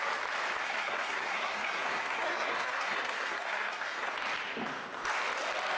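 Audience applauding, a dense steady clapping that thins briefly about four and a half seconds in and then swells again.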